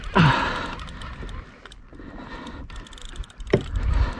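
Fishing reel clicking in quick small ticks while a hooked fish is being fought, with a short hiss in the first second.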